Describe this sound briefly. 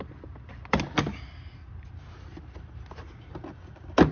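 Plastic retaining clips on a car's battery compartment cover snapping loose as they are pried off by hand.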